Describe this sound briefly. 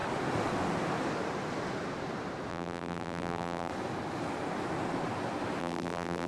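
Ocean surf breaking and washing up a sandy beach: a steady rushing wash that rises and falls as each wave comes in.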